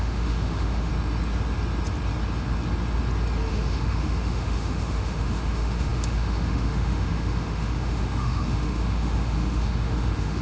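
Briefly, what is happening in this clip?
Steady low background rumble with a light hiss, even throughout.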